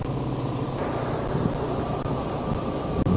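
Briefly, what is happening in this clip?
Wind buffeting a camcorder microphone.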